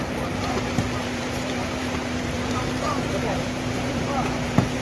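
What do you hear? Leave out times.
Open-air match ambience: faint, indistinct distant voices of players and onlookers over a steady low hum.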